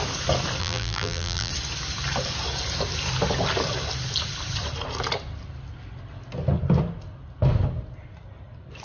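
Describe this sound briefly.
Tap water running into a stainless steel bowl in a sink while a hand swishes flower petals in the water, with sharp knocks now and then.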